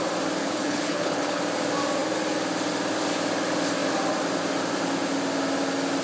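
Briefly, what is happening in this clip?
Automatic car wash machinery running steadily: a loud mechanical drone with several held tones over a broad hiss.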